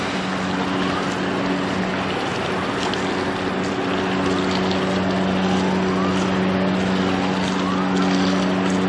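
Steady low engine drone of a ship under way, with wind and rain hissing on the microphone.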